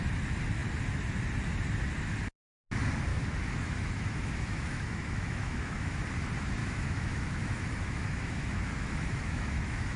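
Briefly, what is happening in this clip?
Floodwater rushing over a river weir and churning through the rapids below, a steady heavy roar.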